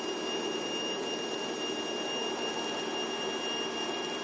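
Steady drone of a light airplane's piston engine and propeller, heard inside the cabin in cruise, a constant rushing noise with a few fixed whining tones over it.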